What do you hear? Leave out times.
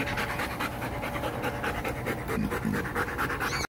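Poodle panting rapidly and evenly, mouth open and tongue out.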